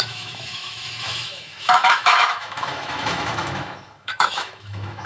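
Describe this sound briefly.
Stainless-steel cookware handled by hand.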